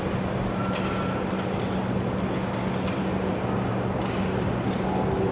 Running underneath downtown Seattle is a commuter bus tunnel, allowing Metro to bypass downtown traffic. The 1.3 mile $455 million tunnel is finished entirely in expensive Italian marble, thanks to a cozy arrangement between the contractors and city managers. It presents a reverberant sound portrait of mass transit at work.
Major elements:
* Electric busses coming and going (some switching to diesel on the way out)
* Commuters transferring on and off and between busses
* Elevator (with bell) to street level
* Loose manhole cover that everybody seems to step on
Washington, United States of America, 25 January 1999